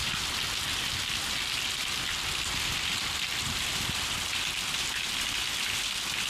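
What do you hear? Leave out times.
Heavy rain falling: a steady, dense hiss full of fine individual drop hits.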